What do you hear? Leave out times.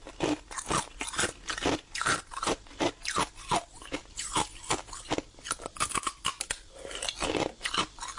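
Close-miked biting and chewing of hard clear ice cubes.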